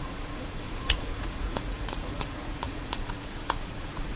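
Scattered light clicks and taps, irregularly spaced, from small screws and a screwdriver being handled against the plastic lid of a Dye Rotor paintball loader as the lid screws are put back in.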